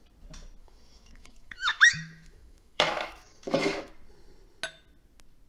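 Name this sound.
bottle cork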